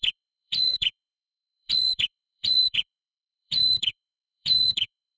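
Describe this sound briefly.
Tailorbird (prenjak kepala merah) calling.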